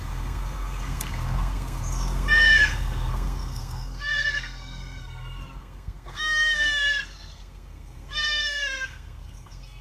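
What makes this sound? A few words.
goat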